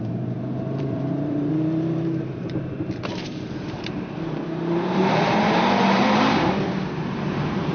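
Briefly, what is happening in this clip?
Audi RS3 sedan's turbocharged 2.5-litre five-cylinder.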